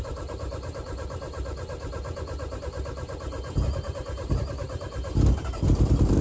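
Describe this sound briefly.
Volkswagen Mk4 Jetta's 1.9 TDI (ALH) four-cylinder turbodiesel on a cold start.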